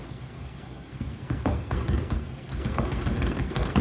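Hands patting and pressing a ball of pie dough flat on a floured countertop: a string of irregular soft taps, with a louder slap near the end.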